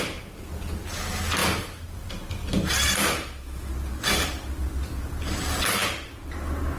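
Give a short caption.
Hand ratchet tightening small bolts down.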